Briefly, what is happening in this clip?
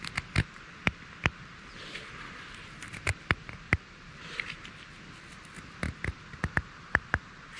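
Irregular sharp clicks and crackles of dry rotten wood and ground litter being handled, over a steady high hiss.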